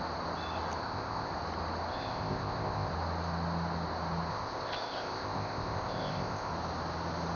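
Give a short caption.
Outdoor ambience: a steady hiss with a constant high insect-like drone.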